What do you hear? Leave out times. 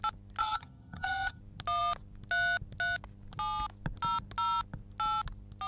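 Telephone keypad tones being dialled.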